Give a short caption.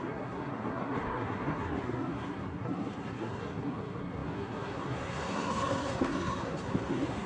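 Freight cars of a passing train rolling by with a steady rumble and wheel clatter.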